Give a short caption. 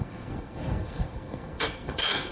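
Metal spoon stirring stew in a stainless steel pot: a few faint clinks.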